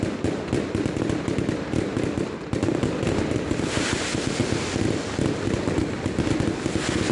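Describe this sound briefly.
Fireworks display firing a dense, unbroken barrage of rapid bangs and crackling, with bursts of hiss here and there.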